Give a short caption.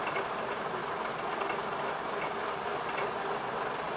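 First-generation British Rail diesel multiple unit's underfloor diesel engines idling steadily at the platform.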